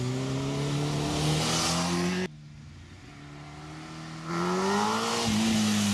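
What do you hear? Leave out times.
2006 Kawasaki Ninja ZX-10R's inline-four engine revving under acceleration in several short clips joined together, its pitch climbing.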